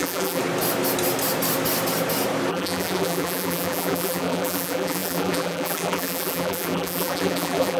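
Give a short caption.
Aerosol spray paint can hissing in many short bursts, over a steady low hum.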